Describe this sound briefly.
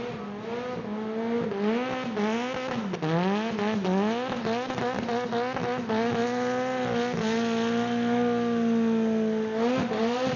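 A racing car's engine revving up and falling back again and again under hard driving, with tyre squeal at times. The sound breaks off and changes abruptly several times.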